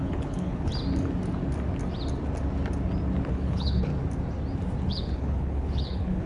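A small bird chirping: short, high chirps repeated about once a second, over a steady low background hum.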